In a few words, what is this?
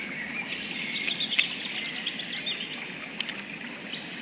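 songbird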